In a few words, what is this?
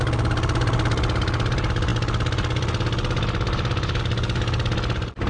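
boat engine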